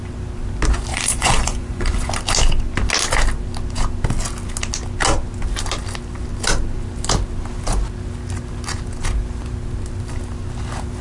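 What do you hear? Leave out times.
Clear slime mixed with red eyeshadow being pressed, folded and stretched by hand, giving irregular clicks and pops.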